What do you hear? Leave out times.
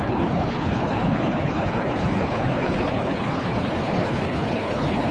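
Water released from a concrete dam's outlet rushing and pouring over a low weir into the basin below, a loud steady roar of falling water.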